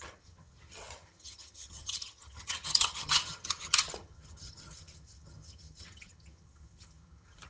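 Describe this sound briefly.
Scattered knocks and clicks.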